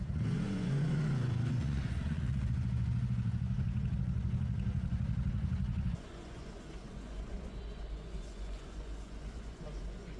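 A motor vehicle engine running close by: its pitch rises and falls in a brief rev, then it settles into a steady idle with an even pulsing beat. It cuts off suddenly about five and a half seconds in, leaving a quieter street rumble.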